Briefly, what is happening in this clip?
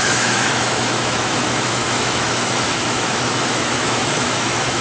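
Sawmill machinery running steadily, the band sawmill and board edger together, an even noise with a constant low hum underneath.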